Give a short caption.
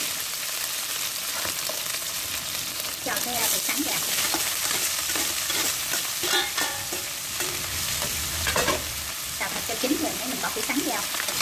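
Shredded jicama and carrot stir-frying in hot oil in a pan, sizzling steadily while a spatula scrapes and knocks against the pan.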